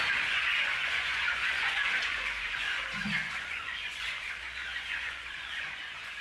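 A crowd of chicks peeping together, a dense, high chorus of overlapping calls that slowly fades out.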